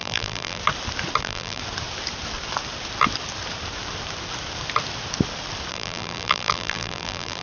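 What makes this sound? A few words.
ticks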